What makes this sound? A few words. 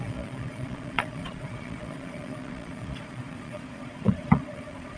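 hum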